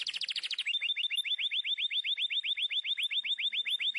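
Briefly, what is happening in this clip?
Domestic canary singing.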